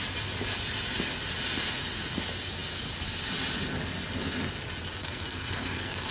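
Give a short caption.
Broekhoff Profi Torch Red, a category 1 red Bengal fire torch, burning with a steady high hiss.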